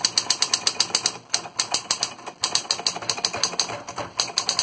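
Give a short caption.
1950 Olympia SM-1 portable typewriter.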